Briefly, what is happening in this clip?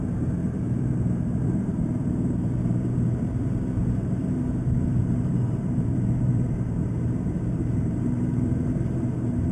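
Boat motor running at a steady speed, an even engine drone over a rushing hiss of wind and water as the boat travels.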